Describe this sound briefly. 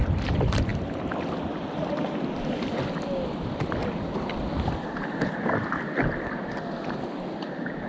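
Choppy sea water slapping and lapping against the hull of a plastic kayak, with irregular small knocks and splashes, and wind on the microphone.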